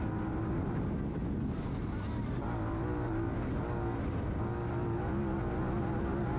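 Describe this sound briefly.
Honda Talon 1000R's parallel-twin engine running hard at steady high revs, heard onboard over loud wind and terrain noise.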